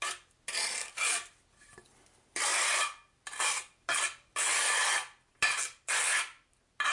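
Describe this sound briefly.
Trowel scraping thinset mortar across the back of a ceramic tile, back-buttering it for a good bond: more than a dozen short scraping swipes, two of them longer and drawn out.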